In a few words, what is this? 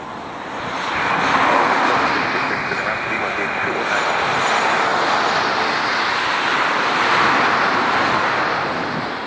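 jet airliner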